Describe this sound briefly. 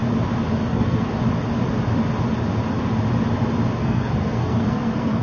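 Steady low hum with a hiss over it, unchanging throughout: room background noise.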